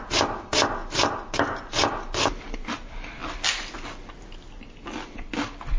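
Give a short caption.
Kitchen knife slicing white cabbage into thin strips on a wooden cutting board.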